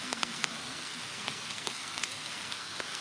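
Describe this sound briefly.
Light rain falling on forest foliage.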